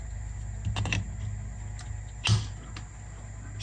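Small parts of a cassette deck's tape transport being handled and fitted by hand: faint rustling and a couple of light clicks about a second in, then one sharp click about two and a half seconds in.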